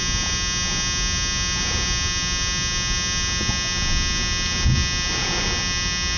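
A steady electric buzz in the van's cab, even in pitch and level, while the manual glow plugs are switched on and heating before a cold start of the 6.9L IDI diesel.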